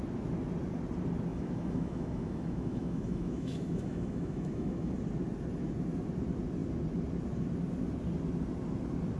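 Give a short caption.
Steady low roar of an airliner's passenger cabin at cruise altitude: engine and airflow noise heard from inside, with a few faint clicks.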